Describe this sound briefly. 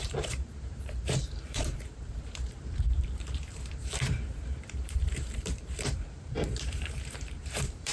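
Thick slime being kneaded, folded and pressed by hand, giving off faint, irregular sticky crackles and small snaps as it is stretched and squashed.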